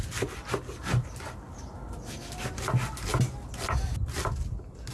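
Chef's knife chopping vegetables on a thick wooden cutting board, first cabbage leaves and then a large onion: a series of irregularly spaced knocks of the blade through the vegetable onto the wood.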